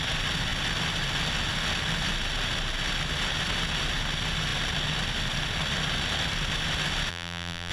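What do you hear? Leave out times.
Cessna 172SP's four-cylinder Lycoming engine and propeller running steadily in cruise flight, with wind rushing over the camera mounted outside the airframe. It is an even, unchanging drone.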